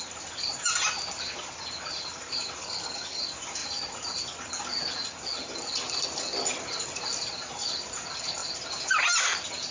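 Pet cockatiel in its cage giving a few short chirps, the strongest near the end, over a faint high-pitched pulsing that repeats about two to three times a second.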